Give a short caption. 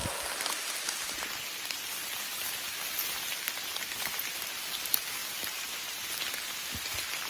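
Light rain falling on the leaf-covered forest floor: a steady hiss with scattered single drops ticking now and then.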